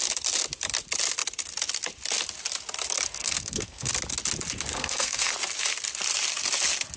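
An ice-coated flag crackling as its frozen, stiffened fabric bends and flaps: a dense, irregular run of sharp crinkling crackles that drops away briefly near the end.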